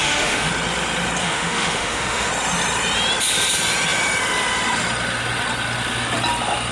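Hydraulic excavator's diesel engine running steadily, with a brief sharp noise about three and a half seconds in.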